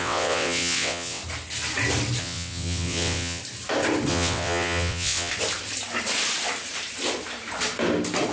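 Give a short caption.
Water running and splashing in a tiled bathroom, with a few short sounds from a wet small dog mixed in.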